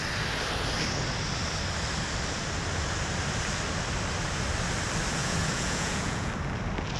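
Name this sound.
wind noise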